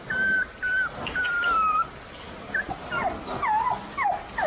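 Young puppy whimpering in thin, high cries, the whimpering of a frightened pup. A few longer, held whines come in the first two seconds, then a run of short falling whimpers.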